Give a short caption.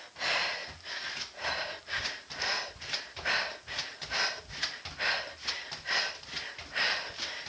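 A woman breathing hard and fast from exertion during a set of explosive jumping lunges, short rhythmic puffs of breath following one after another.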